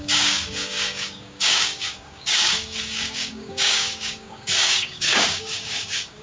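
Raw rice being winnowed in a woven bamboo tray (tampah): the grains are tossed up and caught again, a loud swishing rustle about once a second, each stroke trailing off in a few smaller rattles.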